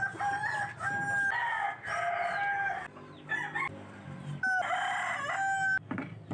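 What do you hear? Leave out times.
Roosters crowing again and again.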